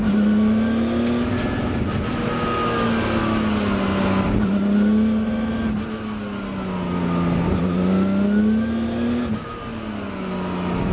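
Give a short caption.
Jaguar Broadspeed XJ12C's 5.3-litre V12 racing engine, heard on board at race speed. Its note climbs steadily under power and drops at shifts and braking several times.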